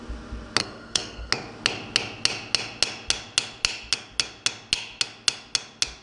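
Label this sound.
hammer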